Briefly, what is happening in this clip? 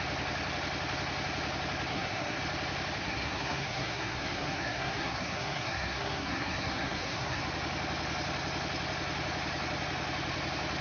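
Band sawmill running, its blade sawing lengthwise through a teak log, a steady mechanical drone with the whine of the blade.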